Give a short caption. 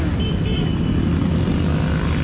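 A procession of motorcycles, cruisers, sport bikes and scooters, riding past one after another with their engines running in a steady, dense rumble. Engine pitch rises and falls as individual bikes rev and pass, and horns toot several times.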